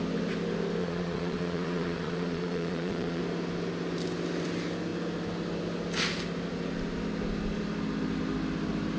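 Steady low mechanical hum of a running appliance or fan, with a brief soft rustle about six seconds in.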